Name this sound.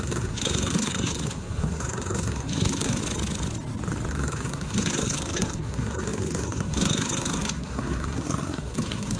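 cat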